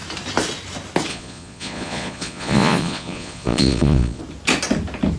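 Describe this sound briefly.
Chairs being moved around a small room.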